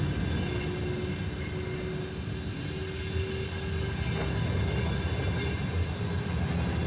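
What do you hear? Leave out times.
Passenger train coaches rolling past as the train pulls out, the wheels rumbling on the rails.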